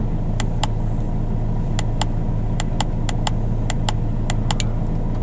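Mercedes E-Class engine idling steadily, heard from inside the cabin. Over it come a dozen or so sharp clicks, often in pairs, as the buttons of a handheld diagnostic scan tool are pressed to step back out of its menus.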